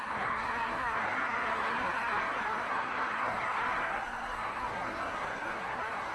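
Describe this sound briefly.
Airbus A330-223's twin Pratt & Whitney PW4000 turbofans at climb thrust.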